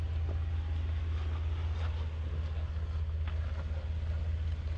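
Jeep Wrangler Rubicon's engine running low and steady as it crawls slowly over rocks, with a few faint knocks of tyres on rock.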